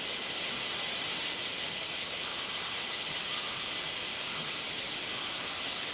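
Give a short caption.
Steady, high, hiss-like drone of a summer cicada chorus, with a thin constant whine running through it.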